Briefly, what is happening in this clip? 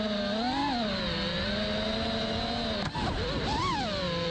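5-inch FPV freestyle quadcopter's motors and propellers whining.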